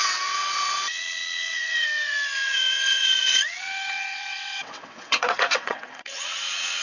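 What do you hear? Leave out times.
DeWalt thickness planer running with a board feeding through.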